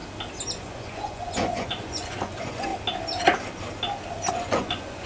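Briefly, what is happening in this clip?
Hand hoist lifting the cast-iron cylinder head off a CS Lister diesel engine.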